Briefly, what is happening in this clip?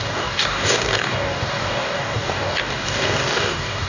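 A person sipping and slurping a liquid avocado dessert from the rim of a bowl, in short slurps with a few sharp clicks between them.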